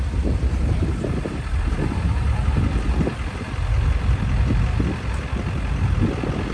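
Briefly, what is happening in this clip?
Motor vehicle engine idling, a steady low rumble.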